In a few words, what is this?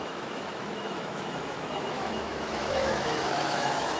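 ship engine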